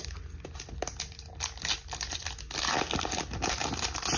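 Foil wrapper of a Topps 2022 Series 2 baseball card pack crinkling in the hands and being torn open, the loudest tearing rustle about three seconds in.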